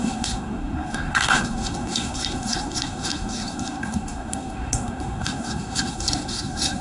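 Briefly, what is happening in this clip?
Hands and a screwdriver working on the plastic housing of a chatterbox BiT-2 intercom during reassembly: quiet handling with scattered sharp plastic clicks.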